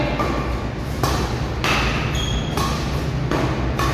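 Badminton rackets striking shuttlecocks in a quick series of about seven hits, several with a brief ringing ping from the strings, echoing in a large hall.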